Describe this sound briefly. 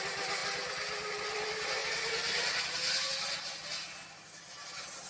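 Diesel-driven circular sawmill ripping a teak log: the engine runs steadily while the blade cuts.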